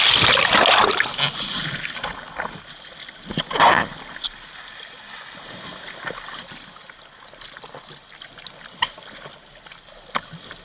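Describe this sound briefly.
Seawater splashing and rushing over a bodyboard and the action camera close to it in the surf.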